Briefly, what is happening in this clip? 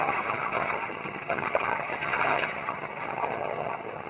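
Light splashing and sloshing of water as young long-tailed macaques swim in a shallow pond, with a few short splashes. Birds, doves among them, call faintly in the background.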